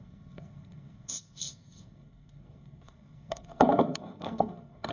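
Two short hisses about a second in, then a cluster of knocks and rustling from about three and a half seconds in as the handheld camera is moved about.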